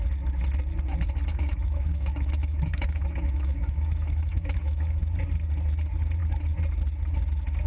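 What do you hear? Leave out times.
Suzuki Samurai 4x4s driving over a dirt trail.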